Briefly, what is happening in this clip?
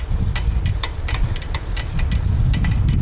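Wind buffeting the microphone of a camera riding on a moving bicycle, a gusting low rumble that swells and drops, with frequent light clicks over it.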